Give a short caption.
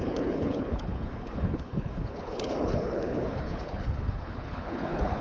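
Wind buffeting a handlebar-mounted action camera's microphone while cycling, with tyre rumble and small rattles from the bike. Road traffic passes alongside.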